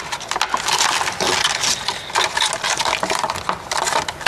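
Plastic packaging crinkling and crackling in quick, irregular bursts as a satellite radio antenna is pulled out of it.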